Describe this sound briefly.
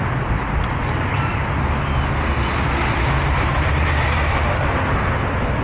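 Steady road traffic from cars passing one after another on a multi-lane road, swelling and fading as each goes by, over a low engine and tyre rumble.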